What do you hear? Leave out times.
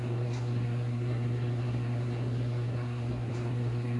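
Steady low hum of a running machine with an even hiss over it, broken only by a few faint ticks.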